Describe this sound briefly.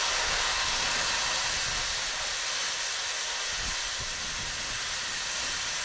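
Hunslet saddle tank steam locomotive venting steam low down beside its wheels.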